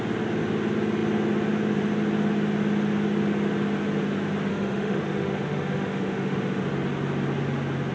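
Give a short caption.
Cummins ISL 400 hp inline-six turbo diesel pulling under full load on a chassis dyno, its pitch falling slowly as the engine speed is swept down from about 2,300 to about 1,600 rpm.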